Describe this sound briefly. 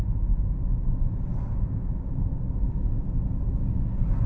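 Car driving along a road: a steady low rumble of engine and tyre noise heard from inside the cabin.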